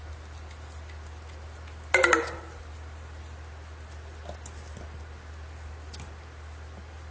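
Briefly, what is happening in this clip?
A boxer gnawing a rubber Kong Widget toy: mostly faint.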